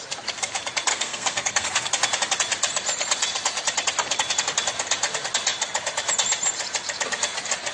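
Railway level-crossing warning bell ringing in fast, even strikes, several a second, while the crossing's barrier arms lower; the ringing stops near the end, once the barriers are down.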